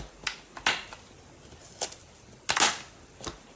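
About six short, sharp clicks and taps from stamping supplies being handled on a cutting mat, a clear acrylic stamp block among them, the loudest about three seconds in.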